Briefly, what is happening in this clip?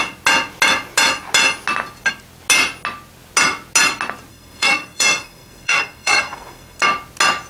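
Light hand-hammer blows on the edge of a red-hot iron bar held on an anvil, chamfering its corners to take off the rough edges.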